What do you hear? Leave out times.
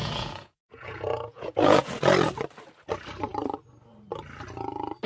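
Tiger roaring.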